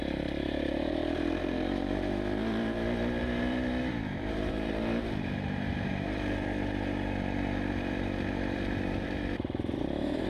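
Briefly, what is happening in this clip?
Dirt bike engine heard up close from the rider's own bike, running continuously with the revs rising and falling again and again as it is ridden.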